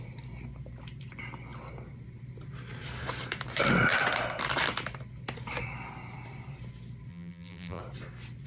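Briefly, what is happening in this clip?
A man's sharp breaths, sniffs and gasps through a hot-pepper burn, his nose running. They come in about half a dozen short bursts with quiet gaps between, over a steady low hum.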